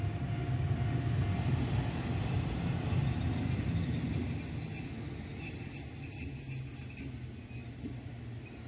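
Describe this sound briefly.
Level-crossing alarm ringing steadily.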